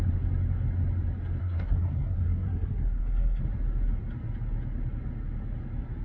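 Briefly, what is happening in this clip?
Steady low rumble of a car, with no other distinct sound standing out.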